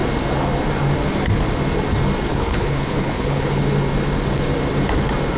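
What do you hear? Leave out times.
Steady background noise, a hiss with a low hum, and a few faint clicks spread through it.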